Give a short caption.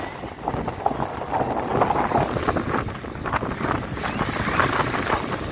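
Wind buffeting the microphone over a choppy sea, with waves breaking and splashing against a concrete sea wall.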